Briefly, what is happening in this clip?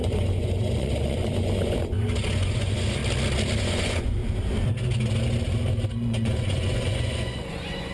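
A Hawker Sea Fury's radial piston engine running on the ground, heard from the cockpit. It gives a steady low drone.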